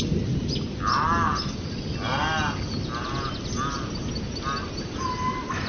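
A series of about six short animal calls, one every half second to second, with birds chirping high above them.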